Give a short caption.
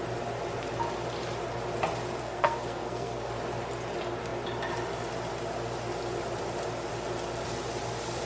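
Chopped scallions sizzling in hot oil in a nonstick frying pan, a steady hiss over a low hum.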